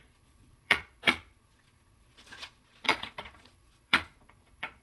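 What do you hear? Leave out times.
Tarot cards being handled.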